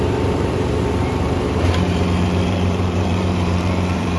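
Mahindra Arjun tractor's diesel engine running hard under heavy load as it drags a weighted trailer in a tractor pulling contest. The steady engine note has a sharp click about one and a half seconds in, after which a deeper steady tone comes in.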